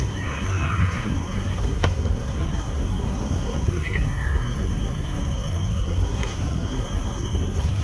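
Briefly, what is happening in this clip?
Insects buzzing steadily in several high-pitched tones.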